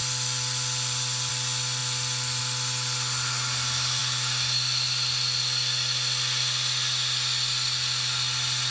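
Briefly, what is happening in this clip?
Tongtai CT-350 five-axis machining center milling P20 mold steel with an 8 mm end mill at 7,500 rpm. It makes a steady cutting hum with a few level whining tones over a constant hiss.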